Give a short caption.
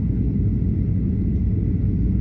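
Steady cabin roar of a Boeing 737-800 on approach, heard from a window seat: the CFM56 engines and airflow making an even low rumble, with a faint steady high tone above it.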